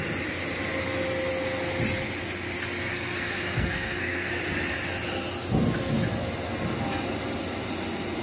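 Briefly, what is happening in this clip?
Doosan HP 4000 II horizontal machining center humming steadily while powered up and idle, not cutting.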